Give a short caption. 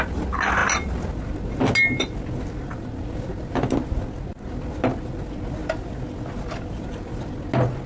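Glass jars and a cut-glass bowl clinking and knocking against each other and the countertop as they are picked up and set down.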